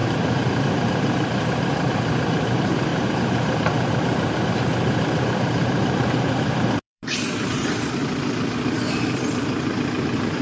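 Steady engine hum of an idling vehicle. It drops out for an instant a little over halfway through, and just after, a faint high thin squeal sounds for a second or two.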